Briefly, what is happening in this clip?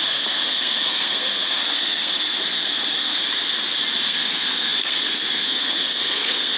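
Steady high-pitched insect drone, like a cicada chorus, over a constant hiss, with a few faint ticks.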